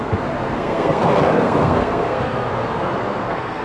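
Ocean surf washing onto a sandy beach: a steady rush that swells about a second in and then eases off.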